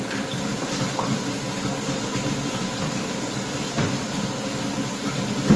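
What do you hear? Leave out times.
Steady rushing background noise with a faint hum, broken by a few light knocks and clinks as metal cups and canisters on a tray are handled.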